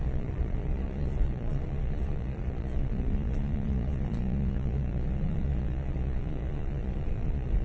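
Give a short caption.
London bus in motion, heard from inside the bus.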